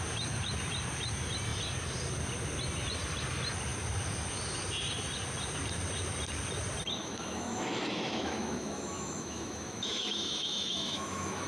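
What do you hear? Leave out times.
Evening countryside ambience: insects drone steadily at a high pitch, with short runs of rapid chirps.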